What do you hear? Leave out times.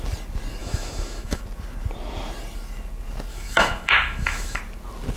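Snooker shot: a sharp click of the cue tip striking the cue ball.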